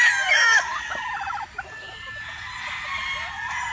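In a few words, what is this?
rooster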